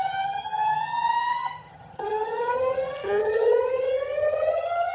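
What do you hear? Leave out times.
Fire alarm speakers sounding the slow whoop evacuation tone from a Notifier 3030 panel's DVC voice evacuation system.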